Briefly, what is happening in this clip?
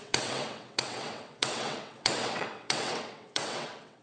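Hand hammer striking a steel drift driven through a slot in red-hot bar stock, opening the slot into a mortise.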